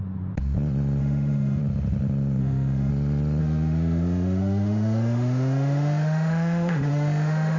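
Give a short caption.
Yamaha MT-09 SP's three-cylinder engine through an Akrapovic full-system titanium exhaust with no baffle, accelerating hard through the gears: the pitch climbs and drops back at each upshift. The sound cuts abruptly between takes a few times, and in the last part the bike is heard from alongside while riding, with wind rushing over the microphone.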